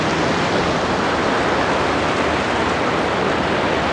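Steady rush of surf washing onto a sandy beach.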